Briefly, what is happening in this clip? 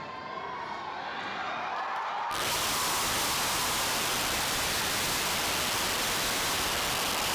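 Arena crowd during a high bar routine.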